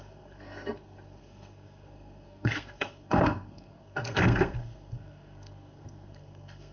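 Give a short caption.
Kitchen handling sounds.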